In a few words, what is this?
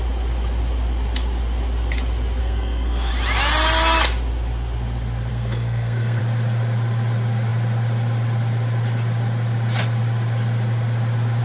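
cordless drill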